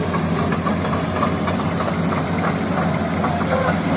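Hitachi hydraulic excavator's diesel engine running steadily while the machine works its boom and bucket.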